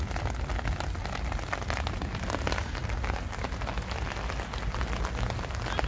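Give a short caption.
Steady rain falling on hard surfaces, with many small drop ticks over a low rumble.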